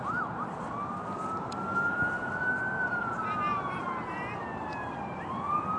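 Emergency-vehicle siren switching from a fast yelp to a slow wail. The pitch climbs for about two seconds and falls for about two and a half, then starts climbing again near the end.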